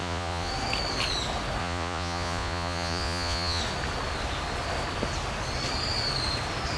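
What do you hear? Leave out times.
Steady hiss of rain falling on a garden pond, with a small bird repeatedly calling in short, arched, high chirps that come in runs of several.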